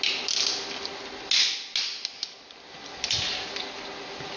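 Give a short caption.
Ratchet wrench clicking in short irregular runs while the upper timing chain guide bolts are done up.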